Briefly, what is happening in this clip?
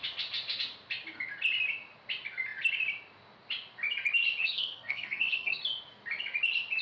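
Caged bulbul singing: quick warbling phrases, one after another with short gaps between them.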